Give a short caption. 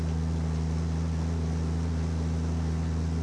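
Fendt 820 Vario tractor's Deutz six-cylinder diesel engine running steadily at an unchanging speed, with a constant deep hum.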